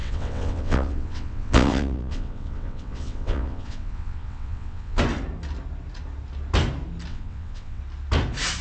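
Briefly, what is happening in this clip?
Ford L8000 dump truck's engine running steadily as it pulls away with the bed raised.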